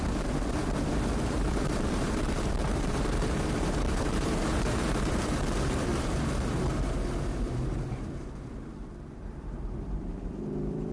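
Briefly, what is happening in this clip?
Chevrolet Camaro SS 1LE's V8 heard from inside the cabin on a track lap. It runs hard at high speed under heavy wind and road noise.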